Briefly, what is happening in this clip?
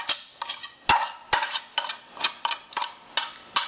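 A utensil scraping and tapping against a saucepan to knock grated cooked carrot out into a glass bowl.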